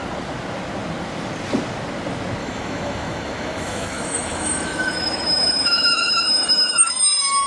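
Class 156 diesel multiple unit pulling into the platform: a steady rumble, then from about halfway a high squeal of several steady tones as it brakes to a stop, louder near the end and ending abruptly.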